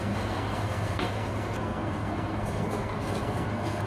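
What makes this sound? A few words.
knock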